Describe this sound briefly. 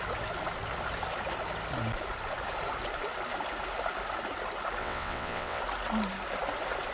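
Shallow stream running steadily over rocks, with a few short clicks and knocks scattered through it.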